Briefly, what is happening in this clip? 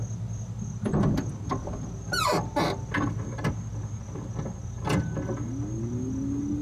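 A few sharp knocks and clunks.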